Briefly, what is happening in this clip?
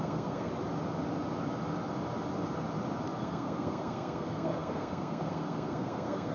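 South Western Railway Class 450 electric multiple unit standing at the platform, giving a steady hum with a faint high tone, and faint voices of people on the platform.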